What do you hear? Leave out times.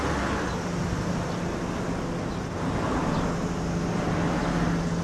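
Road traffic: motor vehicles passing one after another in several swells.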